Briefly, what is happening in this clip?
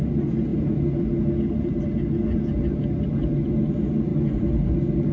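Steady cabin rumble of a Boeing 737-800 on the ground, its CFM56 engines at idle, with a constant low hum and no changes.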